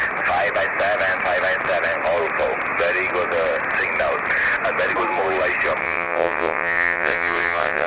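A man's voice received over a single-sideband amateur-radio link relayed by the FO-29 satellite: narrow and muffled, with steady hiss, the words hard to make out.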